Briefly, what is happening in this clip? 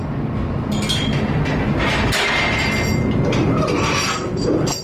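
A string of metallic clanks and clinks, several of them ringing on briefly.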